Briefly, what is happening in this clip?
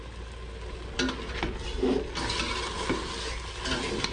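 Chicken pieces sizzling in a pot as they fry in their own rendering fat, stirred with a utensil that scrapes and knocks against the pot.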